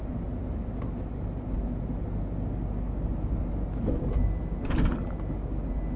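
City bus engine running under a steady rumble of road noise as the bus comes in to a stop. Just under four and a half seconds in, a faint high beep starts repeating about every half second, and a moment later comes a short hiss of compressed air.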